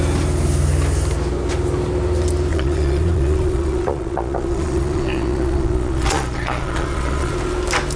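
Three quick knocks of a fist on a wooden room door about halfway through, then a couple of clicks as the door is opened, over a steady low hum.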